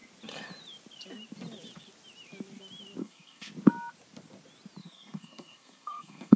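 Small bird, a sooty chat, calling over and over in short wavering whistled notes. Twice, about four and six and a half seconds in, there is a sharp knock with a brief two-tone beep like a phone keypad tone.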